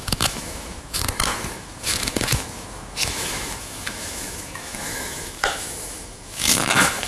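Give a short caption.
Carving knives slicing shavings from a green-wood spoon. A few light, short cuts come first.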